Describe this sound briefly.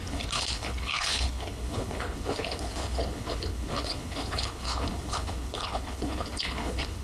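Close-miked eating: wet chewing with many irregular, sharp crisp crunches of raw vegetables such as lettuce leaves.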